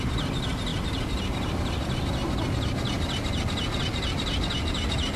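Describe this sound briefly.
Outdoor ambience: a steady, fast high-pitched chirring.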